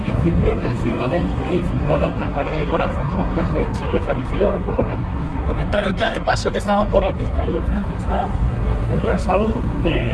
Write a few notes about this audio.
Pacífico Puente Abierto - Transecto - CEIP Calvo Sotelo